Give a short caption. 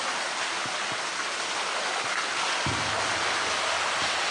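Steady rush of flowing water in a polar bear enclosure.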